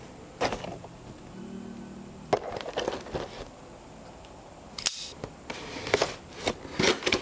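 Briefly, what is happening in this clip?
Nendoroid figure's cardboard window box and clear plastic blister tray being handled and opened up close: scattered scrapes, rubs and crackles of card and stiff plastic.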